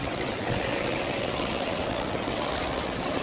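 Street traffic: cars driving past on a cobbled road, a steady noise of engines and tyres.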